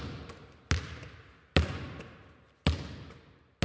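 A basketball being dribbled slowly on a hard court, five bounces about a second apart, each hit echoing in a large hall.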